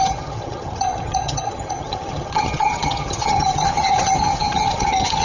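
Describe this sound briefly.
Bells hung on grazing sheep clanking and jingling irregularly as the animals move.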